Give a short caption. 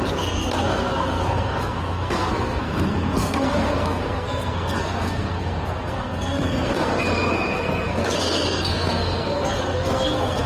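Tennis rally on an indoor hard court: rackets strike the ball and the ball bounces.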